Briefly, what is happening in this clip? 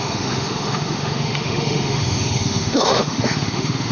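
A small motorcycle-type engine running steadily at low speed with a fast even pulse.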